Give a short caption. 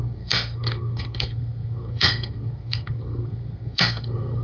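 Atlas HO/N under-table switch machine being tested from its control switch: the solenoid throws back and forth as the buttons are pressed, giving a series of sharp clicks.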